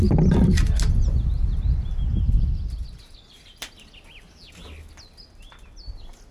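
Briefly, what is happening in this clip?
Footsteps crunching on a gravel path, with low rumble from the camera being carried.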